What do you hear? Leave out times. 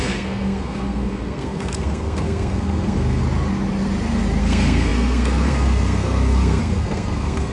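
Motorcycle engine running while riding, its pitch shifting with the throttle, under a steady rush of air and road noise.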